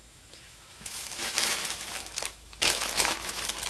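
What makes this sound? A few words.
handling noise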